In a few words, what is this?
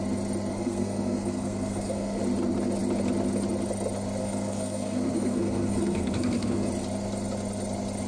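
drill press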